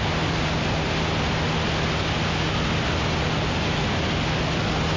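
Cessna 172M's engine and propeller running at a steady drone under a heavy rush of wind, heard from a microphone outside the airplane, on a low approach to land.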